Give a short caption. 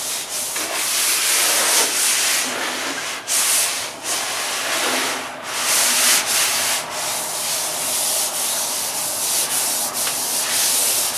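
Irregular rubbing and scraping of a flexible Filon fiberglass sheet as it is pushed by hand against a freshly glued trailer roof, swelling and dipping as the hands move across it.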